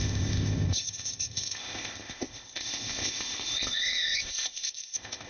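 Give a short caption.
Keys jangling and light clicks and rattles.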